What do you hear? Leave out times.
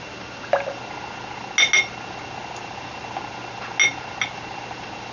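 A glass test tube clinking and tapping as it is handled and sodium hydroxide solution is added to it: a handful of short, sharp clinks.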